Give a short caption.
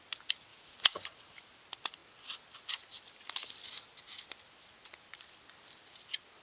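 Sharp plastic clicks and snaps with short bouts of scraping as the plastic housing of an HTC Hermes (AT&T 8525) phone is pried and worked apart by hand and with a plastic pry tool.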